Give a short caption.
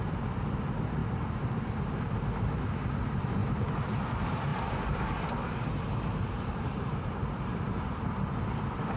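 Steady road and engine noise inside a car's cabin while it travels at freeway speed.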